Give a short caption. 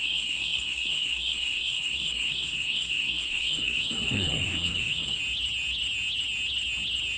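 Railroad crossing bell ringing continuously in a rapid, even, warbling trill over a low rumble.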